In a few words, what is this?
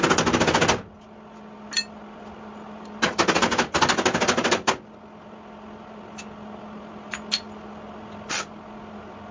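MIG welder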